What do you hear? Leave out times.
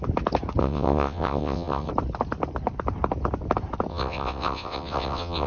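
Horse's hooves clip-clopping on a concrete floor: a steady, close-spaced run of hoofbeats carrying a rider.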